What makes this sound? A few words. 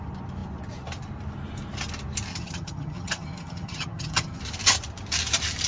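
vehicle engine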